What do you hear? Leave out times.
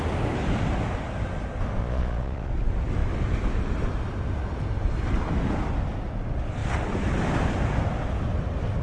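Wind buffeting the microphone over small waves washing against a rocky shoreline.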